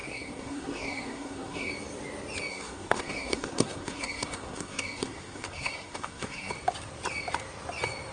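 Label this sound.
mortar and pestle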